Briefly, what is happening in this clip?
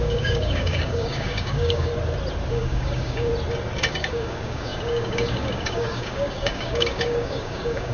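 Pigeons cooing repeatedly in the background over a low steady hum, with scattered light metallic clicks of gun parts being fitted back together during reassembly.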